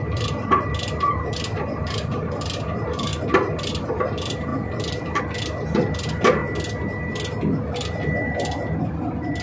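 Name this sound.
ratchet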